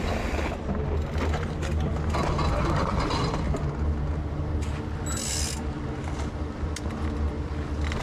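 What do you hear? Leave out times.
Mountain bike freehub ticking as the bike coasts and rolls to a stop on a dirt trail, with tyre rumble and small rattles and clicks from the bike.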